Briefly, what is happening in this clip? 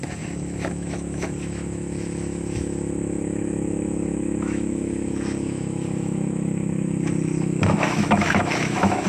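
Plastic paint buckets being handled: scattered clicks and knocks.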